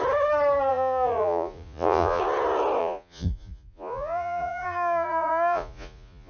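A domestic cat yowling: three long, drawn-out caterwauls with a short noisy burst between the first two, the last still going at the end. The cat is holding a plush toy while a hand reaches for it, so the yowls read as a protest over its toy.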